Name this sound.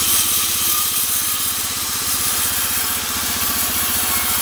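sawmill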